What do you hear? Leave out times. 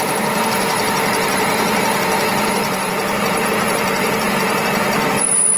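Metal lathe running, its chuck spinning as it turns a steel sleeve: a steady machine hum with gear whine.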